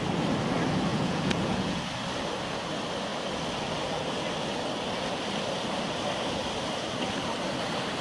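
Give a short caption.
Steady rushing of a fast tidal rapid.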